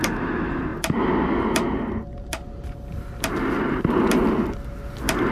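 Heavy breathing through a respirator mask, a rhythm of long breaths in and out with short pauses between them, with a few scattered sharp ticks over it.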